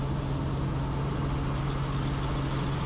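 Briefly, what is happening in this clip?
Helicopter rotor and turbine noise: a loud, steady drone with a strong low hum.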